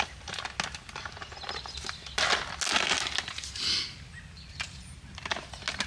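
Plastic snack pouch crinkling as it is torn open and handled, in irregular crackly bursts, the loudest about two and a half seconds in.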